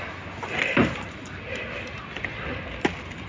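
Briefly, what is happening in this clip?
Hand pruning shears snipping through rose stems: three sharp snaps.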